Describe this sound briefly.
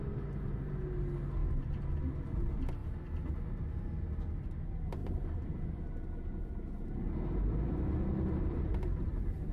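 Mercedes-Benz O550 Integro coach's diesel engine idling steadily, a low rumble.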